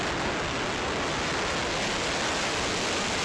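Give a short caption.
Radio-controlled SU-25 model jet in flight, heard from a camera riding in its canopy: a loud, steady rush of wind and engine noise with no distinct tones.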